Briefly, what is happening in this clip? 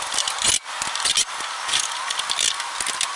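A run of irregular sharp clicks and short scraping rustles, a few of them louder than the rest, with no engine running.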